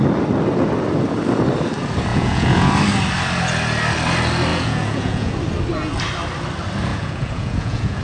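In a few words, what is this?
motorcycle engine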